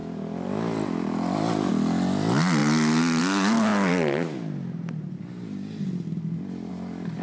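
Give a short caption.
2007 Kawasaki KX250F four-stroke single-cylinder dirt bike revving hard through the gears as it passes close by on a sand track, the engine note climbing and dropping with each shift.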